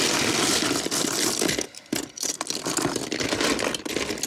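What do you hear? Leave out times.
Loose plastic Lego bricks and minifigures clattering as a hand rummages through a heap of them.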